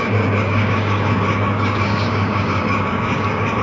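A steady low machine hum with a faint even noise over it, unchanging throughout.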